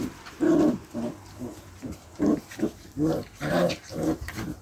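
Young dogs growling and grunting in play: a string of short, low sounds, about two a second.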